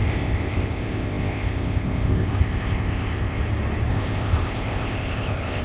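Water cannon truck running steadily: a constant low engine drone under an even rushing hiss from its water jet.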